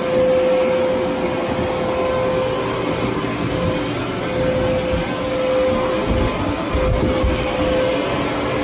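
Vacuum cleaner running steadily, a motor whine over a rushing hiss, with a few low bumps about six to seven seconds in.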